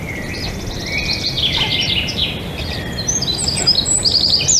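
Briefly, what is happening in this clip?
Songbirds singing in a forest.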